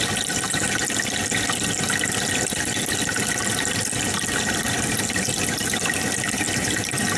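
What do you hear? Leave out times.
Aquarium water bubbling and running steadily from an air stone and filter, with a fine crackle of small bubbles bursting.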